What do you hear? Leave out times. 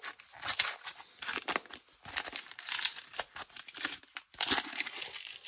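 Foil wrapper of a Panini Adrenalyn XL trading-card pack crinkling and being torn open by hand.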